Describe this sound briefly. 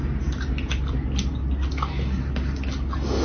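Close-up eating sounds: wet chewing and lip-smacking, heard as many short sharp clicks.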